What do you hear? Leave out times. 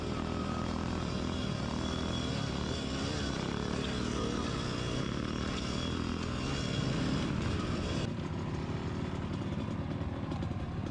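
Dirt bike engines running at low speed along a rough trail, with clattering knocks from the bikes over the bumpy ground.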